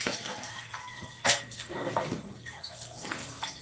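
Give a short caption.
Water splashing and pouring in a metal cooking pot as it is handled.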